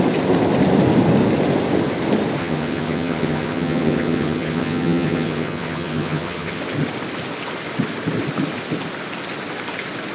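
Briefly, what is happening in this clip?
Thunderstorm.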